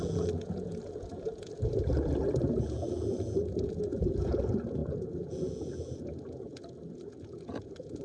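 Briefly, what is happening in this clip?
Underwater recording of a scuba diver's regulator.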